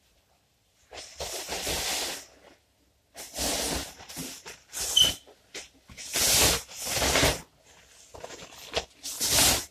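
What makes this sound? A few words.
jacket rustling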